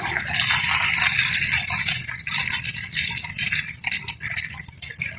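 Thin flour batter sizzling faintly in a hot nonstick pan as a steel ladle spreads it in a spiral, with a steady hiss and many small crackles and ladle scrapes. The hiss thins out near the end.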